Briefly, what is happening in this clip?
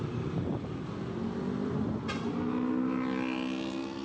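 Moving traffic beside a concrete mixer truck: engine and road noise throughout.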